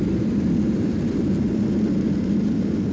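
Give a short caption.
Jet airliner cabin noise during the landing rollout, with the spoilers up.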